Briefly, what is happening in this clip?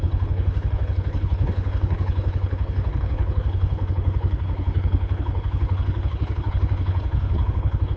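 A motor vehicle's engine running with a steady low rumble and a fast, even pulsing.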